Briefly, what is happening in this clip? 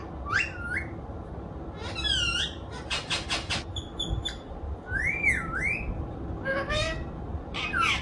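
Rose-ringed parakeet (Indian ringneck) calling in its cage: a string of short squawks and chirps.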